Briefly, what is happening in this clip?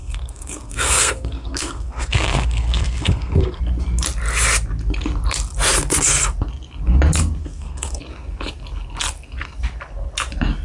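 A person chewing and biting spiced chicken liver and gizzard with paratha: wet mouth clicks and smacks mixed with crunchy bites.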